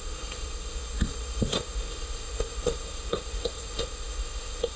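Light clicks and taps of plastic being handled: a screw cap twisted off a plastic bottle and a plastic funnel fitted into the bottle's neck. About a dozen short, irregular clicks, the sharpest about two seconds in.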